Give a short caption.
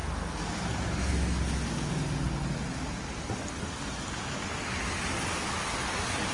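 City street traffic: cars driving past on a multi-lane road, a steady wash of engine and tyre noise with vehicles swelling and fading as they pass.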